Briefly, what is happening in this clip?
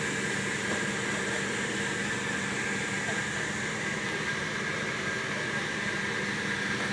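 A motor running steadily with an even, unchanging hum.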